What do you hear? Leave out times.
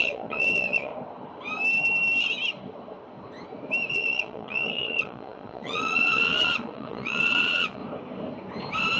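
Young peregrine falcons calling again and again.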